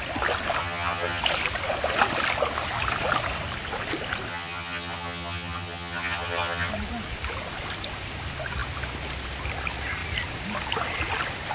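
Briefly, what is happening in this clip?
Shallow river water flowing and rippling, with scattered small splashes and trickles of someone wading through it.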